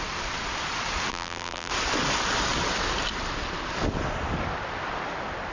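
Creek water rushing over a shallow riffle as a kayak runs through it, loudest about halfway through, with a few low thumps.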